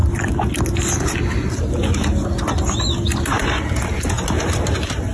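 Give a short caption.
Small dog chewing and biting a slice of cantaloupe from a hand.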